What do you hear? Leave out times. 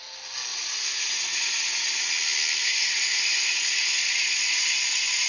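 Angle grinder with a cutting disc cutting grooves into a granite boulder.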